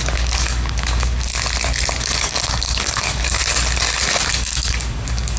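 Christmas wrapping paper crinkling and rustling as a dog noses and pulls at a wrapped gift, thickest in the middle and easing off near the end.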